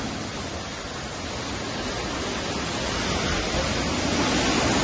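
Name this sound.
ocean surf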